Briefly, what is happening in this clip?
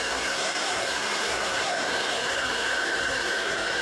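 Hand-held hair dryer running steadily on medium heat: an even rushing hiss with a thin steady whine.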